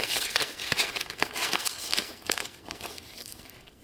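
Plastic Canadian banknotes and a cash envelope rustling and crinkling as bills are handled and slid into the envelope, with small crisp ticks among the rustle. It dies down in the last second or so.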